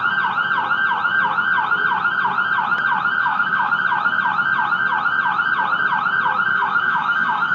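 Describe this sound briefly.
Ambulance siren sounding a rapid yelp.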